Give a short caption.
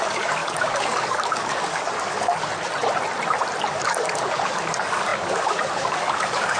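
Steady trickling, babbling water with many small splashes and drips, even in level throughout.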